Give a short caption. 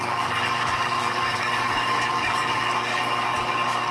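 Sharpening machine's electric motor running steadily with its grinding wheel spinning, while the steel jaws of a Mundial 722 cuticle nipper are ground against the wheel's edge. It is the first, coarse finishing pass on the cutting edge.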